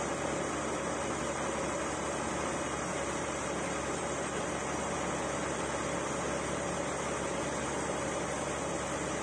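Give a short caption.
Band-saw mill running steadily, its engine driving the blade as it cuts lengthwise through a large merbau log.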